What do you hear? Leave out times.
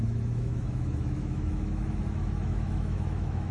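Plymouth Fury's 383 big-block V8 pulling steadily on the road, heard from inside the cabin, with wind and road noise through the open windows.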